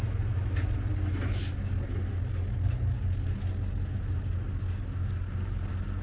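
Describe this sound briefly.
A steady low rumbling hum.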